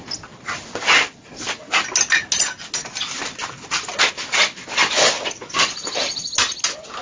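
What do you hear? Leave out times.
Small metal clicks and taps from handling a cable fitting and tightening it with a small wrench on a handlebar brake master cylinder.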